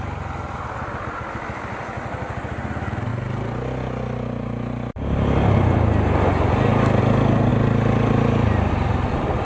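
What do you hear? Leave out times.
Motorcycle engine running while riding along a road.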